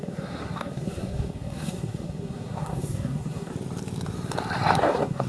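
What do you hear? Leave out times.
A small engine running steadily with a low, fast-pulsing drone.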